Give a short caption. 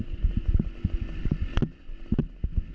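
A small motorbike riding over a rough dirt track: a constant stream of knocks and rattles from the bumps over a low rumble of wind on the microphone and the engine.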